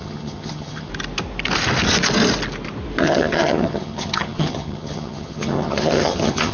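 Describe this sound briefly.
Large cardboard shipping box being opened: packing tape cut and torn, and the cardboard flaps scraped and pulled open. There are scattered clicks and knocks.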